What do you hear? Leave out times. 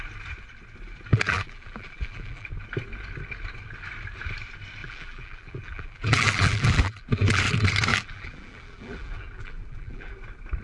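Dirt bike engine running at low, steady speed while riding over rough rock, heard from a helmet-mounted camera. Several short loud bursts of noise cut across it.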